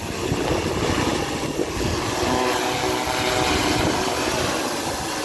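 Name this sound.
drone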